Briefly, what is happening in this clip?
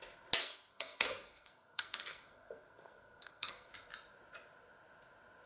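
A plastic tub of spread being opened by hand: a series of sharp clicks and crackles as the snap-on plastic lid is pried off and the foil seal is peeled back.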